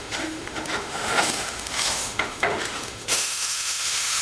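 Steel spatula scraping and tapping on a nonstick pan as an uttapam is turned over. About three seconds in, a steady sizzle of frying oil starts suddenly, the vegetable-topped side now frying face-down.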